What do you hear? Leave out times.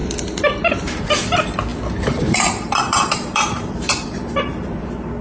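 Capuchin monkey giving short squeaks and chirps while kitchen utensils and a whisk clatter on a metal baking sheet.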